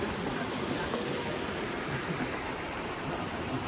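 A steady, even rushing noise with no rhythm or separate events.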